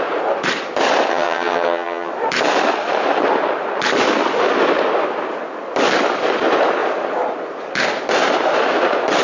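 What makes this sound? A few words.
fireworks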